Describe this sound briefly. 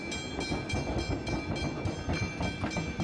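Electric suburban train rolling through a level crossing, its wheels clattering over the rail joints and the tramway crossing. A steady high ringing, typical of the crossing's warning bell, runs underneath.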